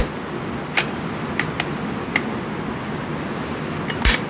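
Sharp metallic clicks from a Citadel PAT 12-gauge pump shotgun's action being worked slowly by hand, its parts catching in the receiver as the bolt carrier contacts the shell interrupter: about six separate clicks, the loudest near the end.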